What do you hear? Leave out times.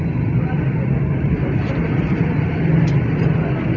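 Steady low hum and rumble of a busy frying stall.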